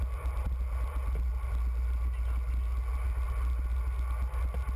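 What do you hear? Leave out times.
Wind buffeting the microphone of a handlebar-mounted camera on a fast road-bike descent: a loud, steady, deep rumble.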